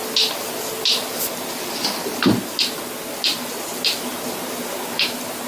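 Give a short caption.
Universal Audio Apollo X8P audio interface's front-panel buttons and knobs clicking as they are pressed and turned: about a dozen sharp, irregular clicks.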